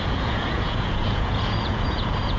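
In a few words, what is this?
ambient noise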